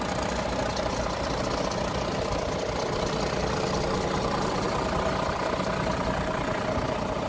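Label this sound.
truck engine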